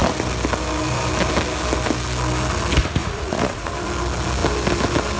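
Aerial fireworks going off in a rapid string of sharp bangs and crackles over a continuous low rumble.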